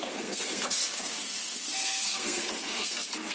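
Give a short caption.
J P Machinery L-series machine running loud: repeated sharp metallic clanks and knocks mixed with hissing, as its mould tooling and cylinders work.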